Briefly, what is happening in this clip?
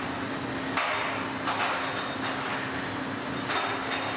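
Heller four-roll CNC plate rolling machine running with a steady hum while rolling a steel plate.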